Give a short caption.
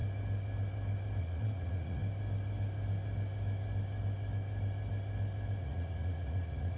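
Canadian National diesel locomotive idling: a steady low engine hum with several steady high tones over it.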